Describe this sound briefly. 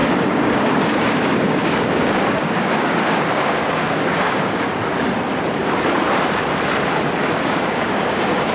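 Wind buffeting the microphone and choppy water rushing along the hull of a passenger ferry under way, over the low, steady hum of the ferry's engine.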